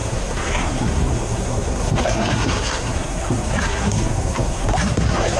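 Kayak paddle strokes in calm creek water: small splashes and drips in two clusters, about two and five seconds in. A low steady rumble runs underneath.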